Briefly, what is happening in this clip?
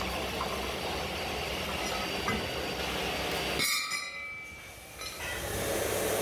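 Pillar drill press running with its bit boring into a thick iron bar: a steady mechanical hum and grinding with a few sharp clicks.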